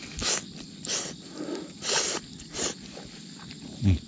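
A person slurping pasta noodles off chopsticks: four or five short, noisy sucks spread over the few seconds, with a short low hum near the end.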